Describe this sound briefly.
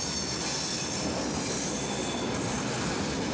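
NSB El 18 electric locomotive and its passenger coaches passing close by, steel wheels running on the rails.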